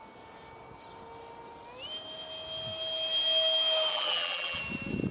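Detrum 70 mm electric ducted fan of a foam RC flying-wing jet on a 4-cell lipo, whining steadily in flight. About one and a half seconds in its pitch jumps up and it grows louder as the jet passes close, then the pitch eases down. A rough low rumble takes over near the end.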